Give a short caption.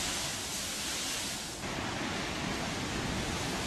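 Ocean surf breaking against a rocky shore: a steady wash of rushing water with surges of spray.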